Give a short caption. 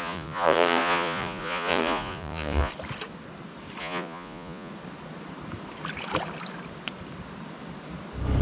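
A few scattered knocks and rustles of handling on a boat.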